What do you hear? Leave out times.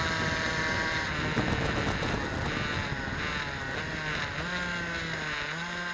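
Suzuki RGV250's two-stroke V-twin engine at racing revs, recorded on the bike.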